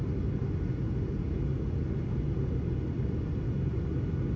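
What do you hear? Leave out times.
Steady cabin noise of a Boeing 737-800 descending on approach, heard from a seat over the wing: a deep rumble of airflow and its CFM56 engines, with a faint high tone held steady above it.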